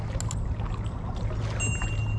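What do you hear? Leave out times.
Kayak paddling: paddle blades dipping and water trickling and dripping, with a couple of sharp knocks, over a steady low rumble.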